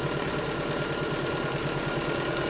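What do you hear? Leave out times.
Sewing machine running a short straight stitch at a steady speed, with rapid, even needle strokes.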